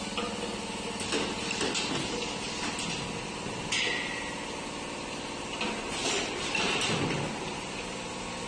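Weight-grading sorter conveyor running with a steady motor hum. Its diverter arms clack several times at uneven intervals, and one clack about four seconds in has a short hiss after it.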